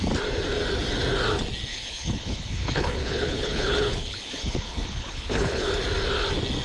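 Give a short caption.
BMX bike riding a line of dirt jumps: a rush of tyres on packed dirt and wind.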